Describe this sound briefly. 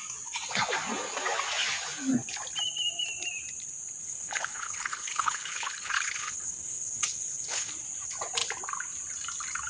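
Whopper Plopper topwater lure being retrieved across still water, its spinning tail giving a gurgling, trickling plop in stretches that start and stop. Scattered short clicks and a steady high-pitched whine sit under it.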